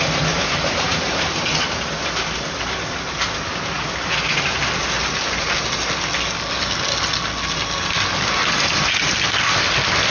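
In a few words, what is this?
toy train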